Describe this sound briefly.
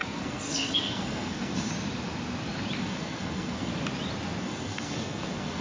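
Birds chirping and calling over a steady low outdoor rumble.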